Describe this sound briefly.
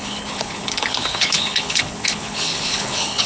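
Clicking and rattling at a Lada Niva's ignition and bare dash wiring as the engine is tried and fails to start.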